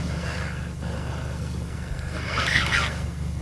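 Baitcasting fishing reel whirring in two short bursts, near the start and about two and a half seconds in, as line is wound in against a hooked pike, over a steady low hum.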